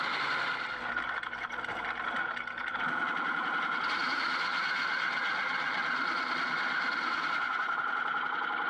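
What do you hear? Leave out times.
Drill press boring through hardened steel with a 5/8-inch carbide-tipped masonry bit: a steady high-pitched whine from the bit cutting.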